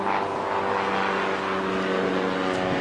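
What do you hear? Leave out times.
Light propeller plane flying low overhead, its engine drone growing louder with the pitch slowly dropping as it passes over.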